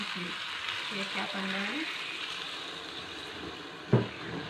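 Rice, potatoes and beef sizzling in a pan as a wooden spoon stirs them, with water added partway so that the frying turns wetter. A single loud knock comes about three and a half seconds in.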